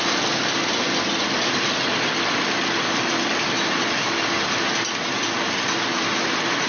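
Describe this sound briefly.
Textile doubling machines running: a steady, loud whirr of many spinning spindles and their drive gear, with a constant low hum underneath.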